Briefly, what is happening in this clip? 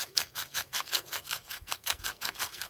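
Knife scraping birch bark into fine tinder: a scraping hiss.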